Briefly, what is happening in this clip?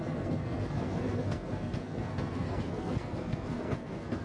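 Open passenger car of a narrow-gauge park steam railway running along the track: a steady rumble of wheels on rails, with repeated clicking over the rail joints.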